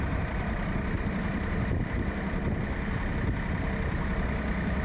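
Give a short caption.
Tractor engine running steadily at an even speed, driving a log splitter.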